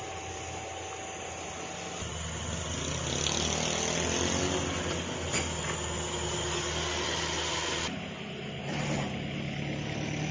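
Cat mini excavator's diesel engine running, louder from about two seconds in as the machine works, with a wavering whine over it in the middle.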